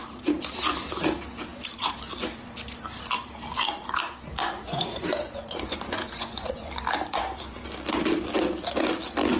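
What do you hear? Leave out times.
Close-miked crunching of hard ice being bitten and chewed.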